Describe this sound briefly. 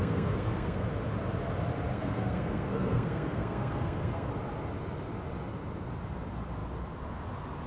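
Calgary C-Train light rail train pulling out of the station close by, with a steady low running hum and a faint rising whine as it gathers speed.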